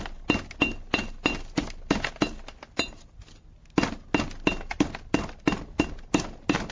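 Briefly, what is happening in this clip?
A metal pestle pounding burned mobile-phone circuit boards in a metal mortar.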